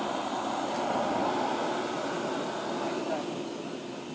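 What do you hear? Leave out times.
Radio-controlled model jet taxiing.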